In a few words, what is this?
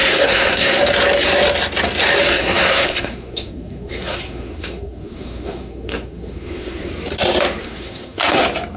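concrete mixing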